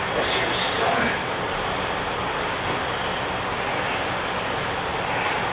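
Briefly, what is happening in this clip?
Steady rushing background noise.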